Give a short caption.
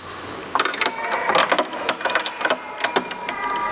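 Old iron skeleton key clicking, scraping and rattling as it is pushed into and worked in the keyhole of an old door lock, a quick irregular run of sharp metal clicks.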